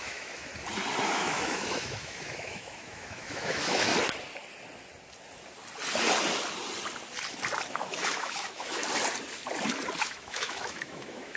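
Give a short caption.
Small sea waves washing onto a sandy shore, rising and falling in repeated swells, with wind buffeting the microphone.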